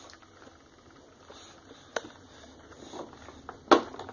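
A baby's hands bumping and patting a hard plastic push-walker toy: light rustling taps, with two sharp knocks, one about two seconds in and a louder one near the end.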